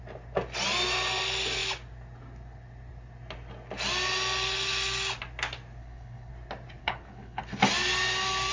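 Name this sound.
cordless screwdriver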